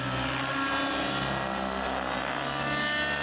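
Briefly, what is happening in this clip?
Two radio-controlled model aircraft flying 3D aerobatics together, their motors giving overlapping whines whose pitch keeps rising and falling as they throttle and swoop through manoeuvres.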